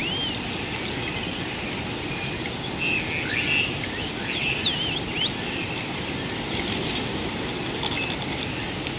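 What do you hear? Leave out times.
Outdoor bush ambience: scattered bird chirps and short whistles over a steady high-pitched drone and a background hiss.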